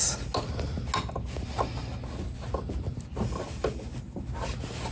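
Small clicks and rubbing as a wire and its plastic connector are handled against a plasma cutter's circuit board and sheet-metal case. The two sharpest clicks come about half a second and just over a second in.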